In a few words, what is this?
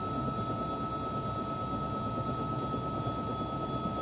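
aircraft engine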